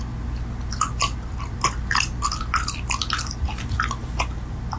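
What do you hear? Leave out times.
A person chewing bubble gum.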